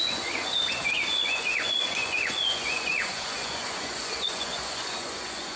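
A bird calls a quick run of short, high notes, each ending in a sharp downward slide, for about the first three seconds, over a steady high-pitched trill of insects.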